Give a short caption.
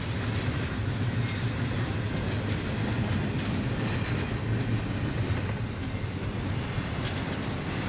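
A double-stack intermodal container train rolling past on its well cars, with a loud, steady rumble of steel wheels on rail and a clickety-clack of the wheels passing over the track.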